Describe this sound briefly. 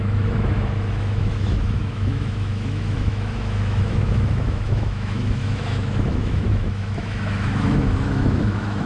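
Evinrude 115 outboard motor running steadily as the boat trolls, with wind and water hiss over it.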